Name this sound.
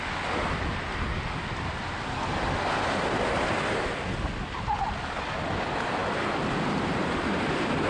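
ocean waves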